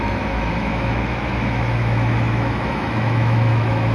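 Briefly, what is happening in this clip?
Heavy diesel engines running steadily: a loaded Tata SE 1613 tipper lorry manoeuvring and a JCB backhoe loader working.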